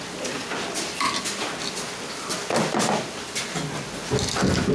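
Hand tools clicking and tapping against an outlet in its electrical box as a wire loop is set under a terminal screw: a few light sharp clicks, then duller low knocking and rumbling near the end.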